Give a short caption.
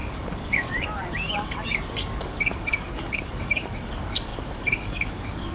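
A songbird singing on and on: quick runs of high chirps and short trills, one after another with hardly a pause.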